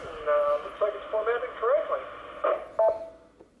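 A voice coming over a Yaesu FT-8900 FM transceiver's speaker, thin and narrow-sounding, in short phrases that stop just before the end.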